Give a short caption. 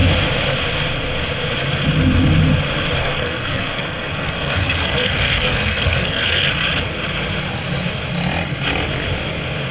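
Lifted 2007 Chevy Avalanche with a Flowmaster exhaust.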